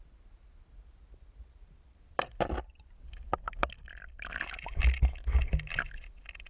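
Water and handling sounds heard through a submerged camera in a shallow river as a smallmouth bass is released by hand. There is a steady low rumble, sharp clicks and knocks from about two seconds in, and a burst of muffled splashing and thumping around four and a half to five and a half seconds in.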